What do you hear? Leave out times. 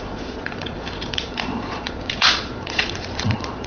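Cooked lobster tail shell being cracked and pulled apart by gloved hands.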